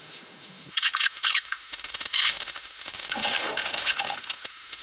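A plastic packaging bag crinkling and rustling as it is handled and opened, in irregular crackles that start about a second in.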